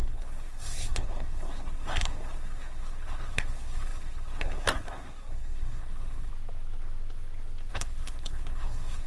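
Steady low rumble of a sailing yacht moving slowly up to a mooring into the wind, with scattered short knocks and splashes as a boat hook reaches over the bow for the mooring ball.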